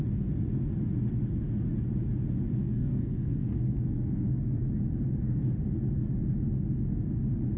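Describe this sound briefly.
Cabin noise of a Boeing 777-200ER in the climb out: a steady, loud low drone of its Rolls-Royce Trent 892 engines and the airflow over the fuselage, heard from a window seat by the wing.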